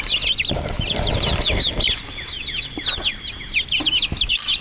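Young chickens, a couple of months old and mostly barred rocks, peeping with many short, high, falling cheeps over and over. A single sharp click comes under a second in.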